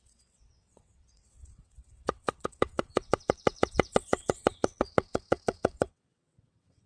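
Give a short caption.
Cleaver chopping vegetables on a wooden log-round board.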